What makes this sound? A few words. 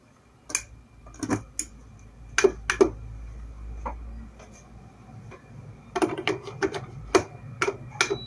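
induction cooktop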